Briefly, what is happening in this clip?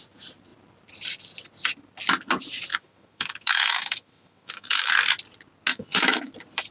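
Paper pieces rustling and sliding as they are glued down onto a card, with a run of short scraping swipes and light clicks.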